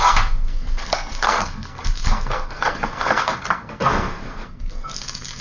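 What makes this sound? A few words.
plastic wrapper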